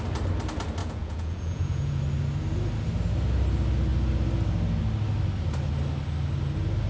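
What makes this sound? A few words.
bus engine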